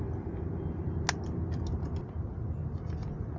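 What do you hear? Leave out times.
Small clicks and rustles of hands handling an electric trolling motor's plastic switch unit and its wiring.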